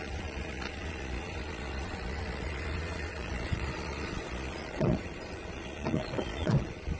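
Toyota 4Runner doors being handled: a few sharp clunks of door latch and panel, the loudest two about five and six and a half seconds in, over a low steady rumble.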